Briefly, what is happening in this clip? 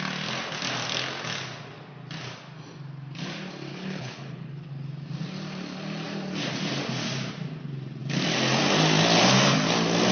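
Yamaha Raptor 700R SE quad's single-cylinder four-stroke engine running through a straight pipe, revving up and backing off again and again as it is ridden.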